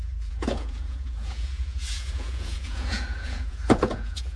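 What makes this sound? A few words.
magnet pick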